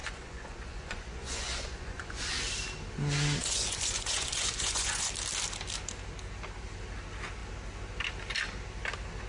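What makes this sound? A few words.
toy drill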